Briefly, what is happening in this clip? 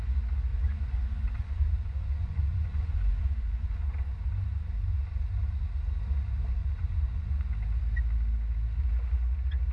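Low, steady engine rumble of a four-wheel drive crawling up a rocky track, picked up by a camera mounted on its bonnet.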